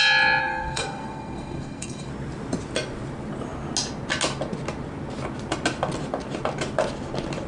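Screwdriver working the screws of a ceiling fan's mounting canopy: a sharp metallic clink that rings and dies away over about a second just after the start, then faint scattered clicks and ticks as the screws are loosened.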